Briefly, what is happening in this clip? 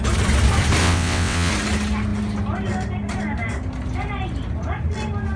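Inside a moving city bus with automatic transmission.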